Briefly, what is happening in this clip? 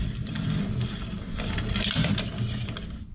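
Oil filter cutter, a pipe-cutter-style tool with rollers and a cutting wheel, being turned around a steel spin-on oil filter can.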